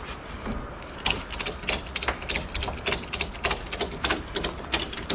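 Ratchet tie-down strap being cranked tight: the ratchet's pawl clicking in a steady rhythm of about four clicks a second, starting about a second in.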